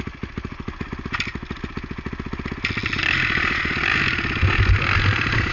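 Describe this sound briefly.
Dirt bike engine starting suddenly.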